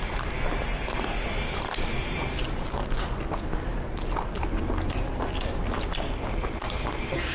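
Close-miked biting and chewing of grilled skewered food, a steady run of short wet clicks and crunchy smacks from the mouth.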